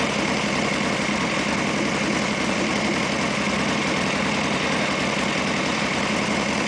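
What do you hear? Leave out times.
Titan custom chopper's air-cooled V-twin engine idling steadily.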